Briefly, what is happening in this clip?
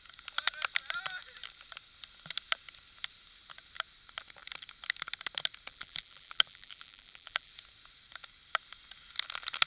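Waterfall spray pelting a camera held under the falling water.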